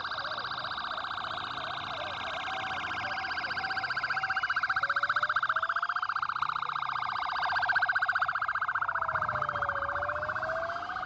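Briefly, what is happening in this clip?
Police motorcycle siren sounding a fast, rapidly pulsing warble.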